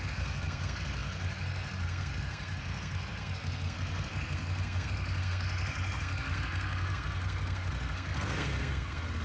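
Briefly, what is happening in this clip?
Ducati Scrambler's air-cooled L-twin engine idling through its original stock exhaust.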